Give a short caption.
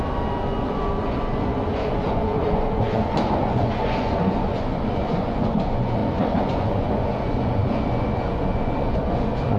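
London Underground Hammersmith and City line train running between stations: a steady rumble of wheels on rail.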